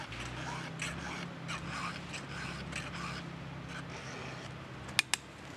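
Round file scraping across the cutters of a 3/8-pitch full-chisel chainsaw chain in short repeated strokes, sharpening the chain by hand. Near the end come two sharp clicks in quick succession, the loudest sounds here.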